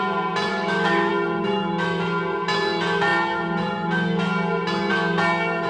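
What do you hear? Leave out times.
Peal of three church bells, tuned in a slightly flat F3 and swung in the Friulian 'a slancio' style, ringing continuously with overlapping strikes. The small and large bells were cast by G.B. De Poli in 1951 and 1930.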